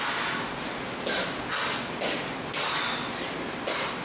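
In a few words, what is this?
footsteps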